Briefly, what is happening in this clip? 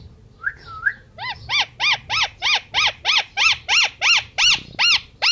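Rose-ringed parakeet calling.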